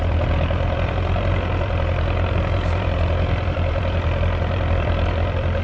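Belarus 1025 tractor's turbocharged diesel engine running steadily under load as it drives a rotary tiller through the soil, a constant low drone with no break.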